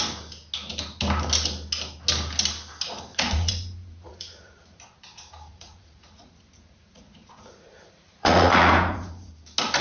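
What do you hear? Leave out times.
Ratchet wrench clicking in short repeated bursts as the pressure washer's pump mounting screws are undone.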